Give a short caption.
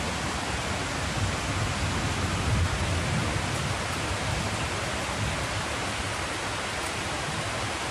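Heavy hailstorm with rain pouring down, a dense steady hiss, with low rumbles swelling now and then.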